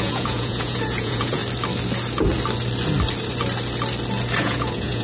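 Butter and heavy cream heating in a hot pan on medium-high heat, giving a steady sizzling hiss. A single knock comes about halfway through.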